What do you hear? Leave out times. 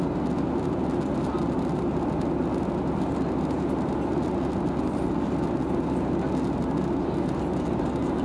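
Steady cabin noise heard inside a Boeing 737-800 in flight: the deep, even drone of its CFM56 jet engines and the rush of air over the fuselage, unchanging throughout.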